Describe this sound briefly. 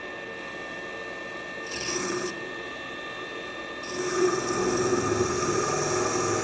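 A drill press spindle running with a carbide cutter grinding into a hardened steel strip.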